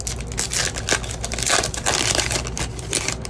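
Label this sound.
card pack wrapper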